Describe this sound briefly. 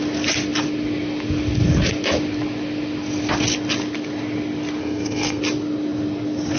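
Scissors snipping through freshly grown grass blades on a grass head, an irregular run of sharp snips and clicks.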